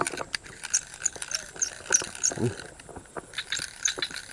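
Irregular clicks and knocks of a fishing rod and reel being handled while a hooked fish is played in.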